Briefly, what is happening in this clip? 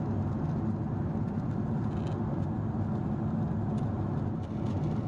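Steady low roar of a Boeing 747-8i cabin in cruise: engine and airflow noise heard from a window seat.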